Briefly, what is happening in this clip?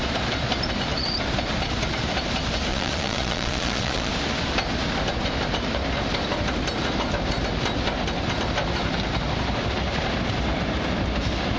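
Grain pouring from a dump-bottom trailer's open gates through the grate into a belt unloader, a steady rushing hiss, with the unloader's conveyor running beneath it.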